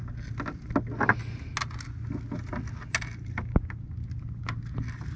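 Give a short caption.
Small boat's engine idling with a steady low hum, under scattered clinks and knocks of gear being handled on deck.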